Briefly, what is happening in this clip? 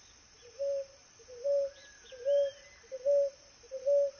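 Ruddy ground-dove (Columbina talpacoti) cooing.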